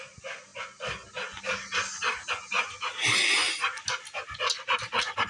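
Dog panting rapidly, about three breaths a second, with a brief louder rush of noise about three seconds in.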